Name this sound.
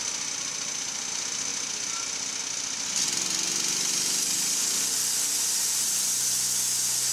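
bandsaw mill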